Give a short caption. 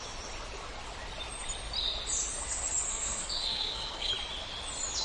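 Birds chirping in four spells of quick, high calls over a steady rushing hiss like running water.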